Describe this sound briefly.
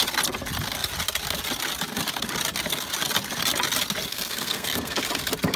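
Small wooden ram-drawn cart rolling along a dirt road, its solid wooden wheels and axle rattling and knocking continuously with a dense run of clicks.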